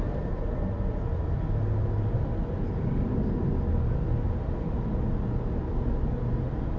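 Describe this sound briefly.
A car driving along a city street.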